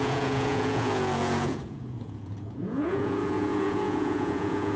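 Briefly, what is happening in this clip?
Drag-racing cars, a Chevrolet Camaro and a Ford Mustang, revving at the starting line in short climbing and falling stretches.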